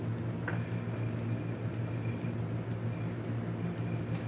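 Steady low hum over a faint hiss, with a few light clicks of stirring in the mixture on a plastic plate, about half a second in and twice near the end.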